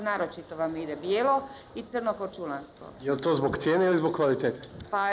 Rijeka, Croatia, Archive - Radio 051 Interview, Vinarija
Radio 051 interviews in the streets of Rijeka in 1994.
Interviews was recorded and conducted by Goggy Walker, cassette tape was digitising by Robert Merlak. Editing and location by Damir Kustić in 2017.
February 1994